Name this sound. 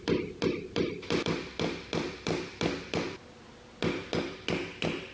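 hammer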